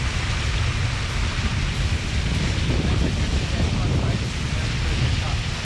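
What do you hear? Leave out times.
Outboard motor running steadily as the boat travels at speed, with wind buffeting the microphone and the rush of the wake.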